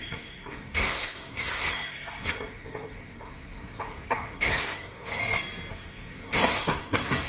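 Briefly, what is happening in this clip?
Wooden pallet boards scraping across a steel table top and clacking against each other as they are handled and stacked. The sounds come in short bursts, about a dozen in all.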